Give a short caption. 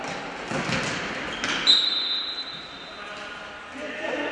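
A futsal ball being kicked and bouncing on the hard court, knocks echoing in a large sports hall.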